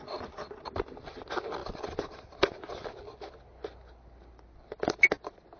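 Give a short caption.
Twigs, branches and leaf litter scraping, rustling and snapping as someone pushes through woodland undergrowth.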